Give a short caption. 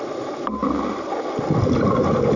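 Scuba diver breathing through a regulator underwater: a short hiss on each breath in and a rush of exhaust bubbles on each breath out, several breaths in turn.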